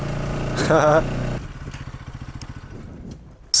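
Motorcycle engine running as the bike rides along a dirt track, with a short voice about a second in. After about a second and a half the engine sound drops away abruptly to a faint, low, even pulsing.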